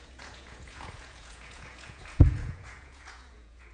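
A few scattered hand claps, then one loud, deep thump about two and a half seconds in from a handheld microphone being bumped or handled.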